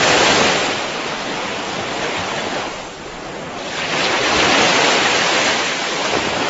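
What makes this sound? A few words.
noise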